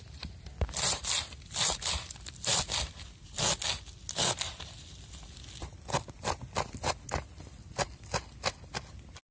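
Kitchen knife cutting a bunch of fresh green herbs on a plastic cutting board. Slower crunching cuts, roughly two at a time, come first, then a quick run of about a dozen chops that stops shortly before the end.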